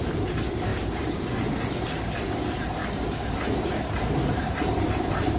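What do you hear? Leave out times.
Milk squirting from a cow's teats into a metal bucket during hand milking, a steady, unbroken run of squirts.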